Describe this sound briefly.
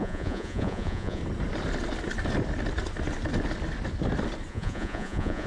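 Santa Cruz V10 downhill mountain bike ridden fast down a dirt trail: a steady rush of wind on the microphone and tyre noise, with frequent knocks and rattles from the bike.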